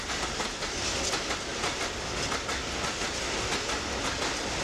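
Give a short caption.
A long freight train of tank wagons rolling past close by, with a dense, steady clatter of wheels on the track.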